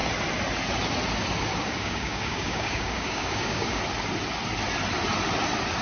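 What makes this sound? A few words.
ocean waves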